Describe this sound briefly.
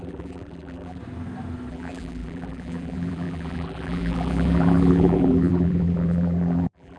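A car's engine drives past, getting louder and rising in pitch as it accelerates.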